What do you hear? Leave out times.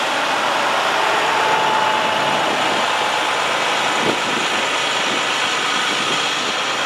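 Tow trucks and pickups driving slowly past in a line, giving a steady noise of engines and tyres.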